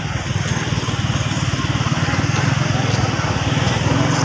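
Small single-cylinder motorcycle engine running steadily, heard from on board.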